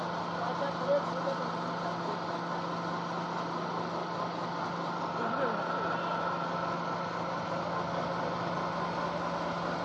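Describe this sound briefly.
Small electric feed pellet mill (a 220-volt motor-driven machine) running steadily under load as it presses feed into pellets, a constant machine hum with a couple of brief knocks.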